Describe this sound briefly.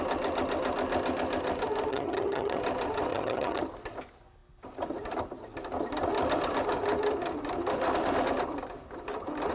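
Household electric sewing machine edge-stitching the folded hem of stretchy knit pants, its needle running in a fast, even rhythm.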